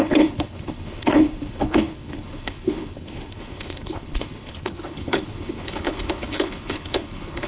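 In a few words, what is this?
cable connector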